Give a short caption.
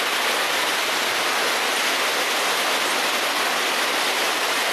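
Steady rushing noise, like running water or wind, that does not change; no train sound stands out.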